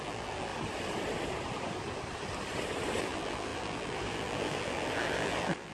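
Steady outdoor noise of surf on the shore mixed with wind on the microphone. It drops suddenly to a quieter level near the end.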